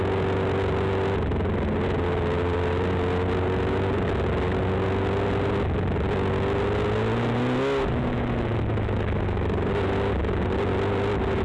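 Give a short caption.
Compact speedcar's engine running hard at racing speed, heard loud from the cockpit, with a haze of tyre and dirt noise.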